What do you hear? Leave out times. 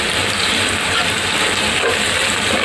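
Egg, chopped onions and green chillies frying in hot oil in a pan, sizzling while they are stirred and scraped around the pan in bursts of strokes.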